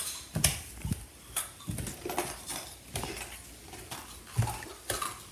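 Footsteps on a wooden floor indoors: irregular soft thuds about one or two a second as someone walks, the heaviest about four and a half seconds in.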